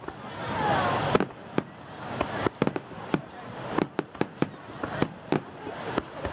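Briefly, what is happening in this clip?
Aerial firework shells bursting in quick succession, many sharp bangs close together with crackling between them.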